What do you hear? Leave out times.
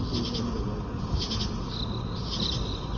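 A high-pitched insect chirping.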